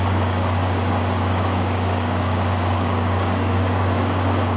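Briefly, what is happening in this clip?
Steady low hum with an even hiss of room noise, such as from an air conditioner or fan.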